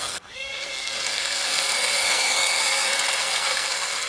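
The mini RC Boeing 747's four small electric ducted fans whining at high throttle on the takeoff run. The steady high whine starts abruptly about half a second in, swells, then fades a little near the end.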